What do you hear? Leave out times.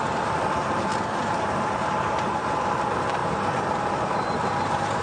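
Single-engine Cessna's piston engine and propeller running at low power during the landing rollout, a loud steady drone heard from inside the cockpit.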